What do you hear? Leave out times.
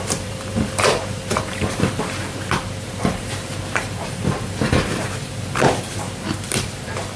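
Slime being kneaded, squeezed and stretched by hand, giving faint, irregular sticky clicks and pops, about a dozen spread through the stretch.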